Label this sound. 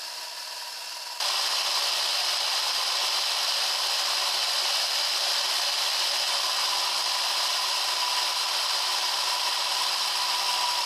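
gearbox motor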